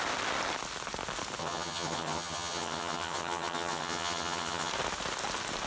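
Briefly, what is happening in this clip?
Heavy rain falling steadily on a canvas tarp overhead, a dense even hiss.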